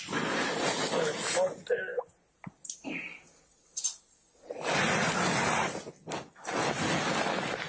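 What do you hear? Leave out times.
Muffled, indistinct talk mixed with rustling and repeated clicks and clinks of handling noise, several dropouts between them.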